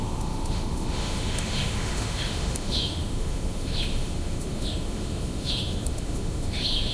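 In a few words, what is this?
bird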